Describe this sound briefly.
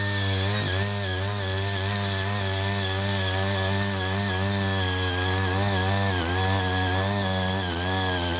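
CY80 foldable mini tiller's small engine running steadily while the tiller cuts a furrow through hard, uncultivated soil.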